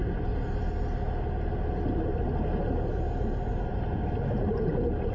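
Steady low rumble of water noise, recorded underwater.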